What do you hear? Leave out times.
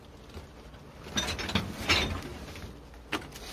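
Knocks and scrapes of wood as the top of an old wooden kitchen cabinet housing a honeybee colony is pried and lifted off.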